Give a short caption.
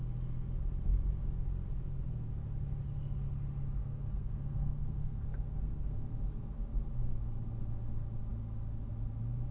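Car engine and road noise as the car pulls away and picks up speed: a low engine hum that steps up and down in pitch several times, with the overall noise growing steadily louder.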